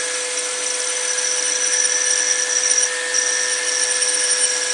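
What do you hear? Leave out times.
A few wooden knocks and clicks as pieces are handled.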